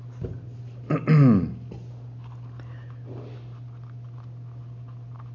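A man's brief wordless vocal sound, like a throat-clearing grunt, falling in pitch, about one and a half seconds in, over a steady low hum.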